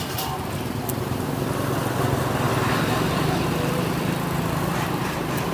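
Street traffic with a motorbike engine running close by, its low hum growing louder about two seconds in, with a few light clicks.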